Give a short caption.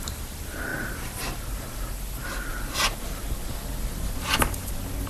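Low steady hum with a few soft, sharp clicks and faint rustles.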